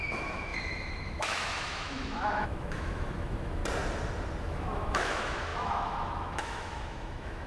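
Badminton rackets striking a shuttlecock back and forth in a rally, a sharp crack every second or two, about six in all. A short high squeak just after the start, and a steady low hum underneath.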